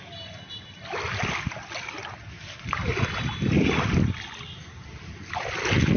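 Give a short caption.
Shallow canal water splashing and sloshing in irregular bursts as a man wading knee-deep works his hands and a fishing net through it.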